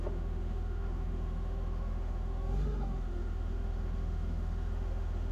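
Propane-fuelled Hyster forklift engine idling steadily as the forklift creeps forward in gear, pushing against a load. The engine note rises and falls briefly about three seconds in.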